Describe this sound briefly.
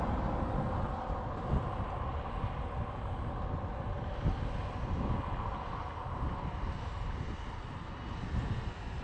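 Wind buffeting the microphone.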